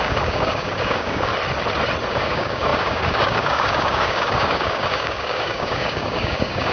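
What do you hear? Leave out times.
Steady rush of wind over the microphone and road noise from a moving bike, with uneven low buffeting.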